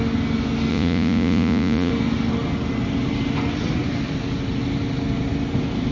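Volvo EC290B LC excavator's diesel engine running under working load as it digs and loads a dump truck: a steady engine hum, with a faint click about halfway through.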